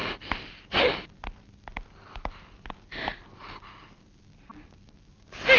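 A woman's sharp breaths and gasps, then quieter scattered clicks and smacks as a woman eats with her fingers, and a short vocal sound near the end.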